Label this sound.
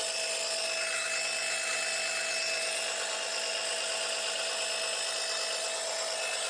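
suction pump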